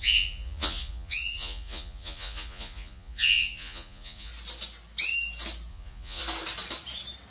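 Female Belgian canary giving short, downward-slurred call notes, about five of them, the loudest about one and a half and five seconds in, with quick clicks and rustles between them. These are the calls of a hen in breeding condition asking a male for mating.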